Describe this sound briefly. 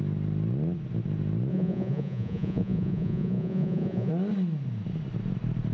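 2008 Kawasaki ZX-6R's 599 cc inline-four, through a Two Brothers aftermarket exhaust, starting with a brief clatter and settling into a steady idle.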